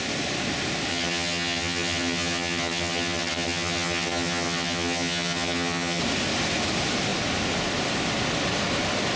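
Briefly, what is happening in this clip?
Heavy ocean surf breaking and washing over jagged rocks.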